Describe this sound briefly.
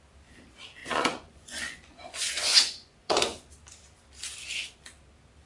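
A handful of short rustles and knocks of things being handled and moved, over a faint steady low hum.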